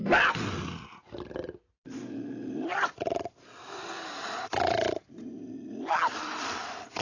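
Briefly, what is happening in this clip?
Animals growling and crying out in a string of short snippets that start and stop abruptly.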